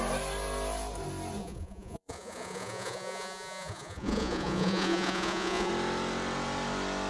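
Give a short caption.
Loud car engines revving and accelerating in a string of abrupt cuts, the pitch sweeping up and down.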